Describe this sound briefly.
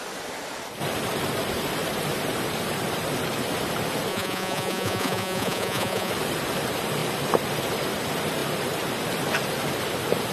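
Shallow rocky mountain stream rushing steadily over stones.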